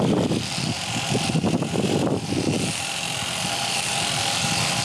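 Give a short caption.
Electric sheep-shearing machine running steadily, its handpiece cutting through the fleece of a horned Jacob sheep.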